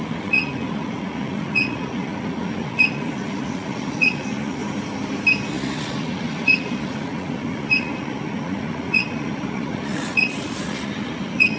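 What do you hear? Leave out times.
Ultra-high-frequency induction heating machine running while it heats a workpiece.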